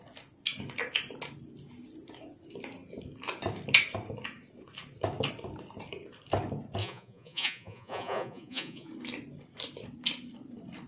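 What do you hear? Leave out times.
A person chewing braised pork belly and rice close to the microphone, with mouth smacks making an irregular run of short clicks and a few louder ones.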